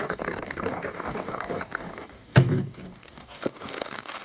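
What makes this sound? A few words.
camp stove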